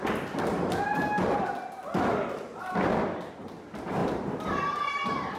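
Several heavy thuds on a wrestling ring's canvas-covered boards as bodies hit the mat, with voices shouting about half a second in and near the end.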